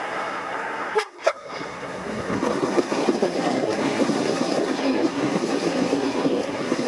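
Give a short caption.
Renfe UT-440 electric multiple-unit trains running on rails.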